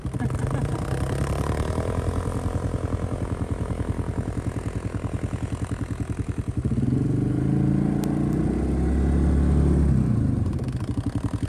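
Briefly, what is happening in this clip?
Side-by-side UTV engine running while driving through deep snow.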